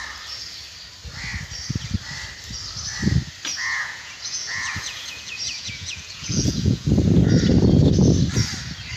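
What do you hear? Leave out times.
Birds calling over and over in short, repeated calls.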